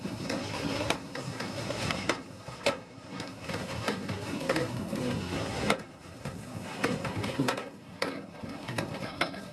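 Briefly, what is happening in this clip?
Loader engine running while the hydraulic KWFS washer bucket works sugar beet, with repeated knocks and clatter as the beet tumbles in the bucket.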